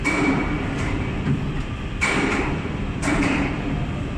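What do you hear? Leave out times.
Hydraulic rubber injection molding machine running: a steady low hum, broken by five short rushes of noise at irregular intervals.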